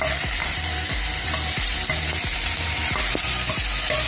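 Sliced onions frying in hot oil, sizzling steadily while a wooden spatula stirs them, with scattered clicks and scrapes of the spatula against the pan.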